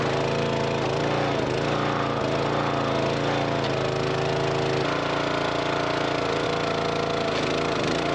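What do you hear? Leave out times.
Small gas engine of a Dirty Hand Tools 25-ton hydraulic log splitter running steadily, with the wood creaking and cracking as rounds are split.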